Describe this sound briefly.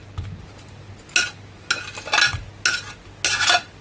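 Metal kitchen tongs clinking and scraping against a ceramic plate and a glass bowl.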